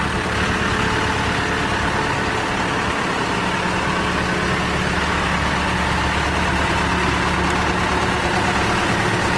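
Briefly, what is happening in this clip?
Diesel engine of an articulated dump truck idling steadily.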